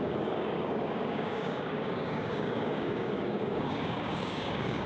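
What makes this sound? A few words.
gas torch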